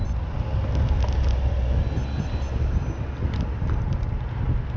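Wind noise buffeting the microphone of a bike-mounted camera on a moving road bicycle, mixed with road and tyre rumble and a few short clicks.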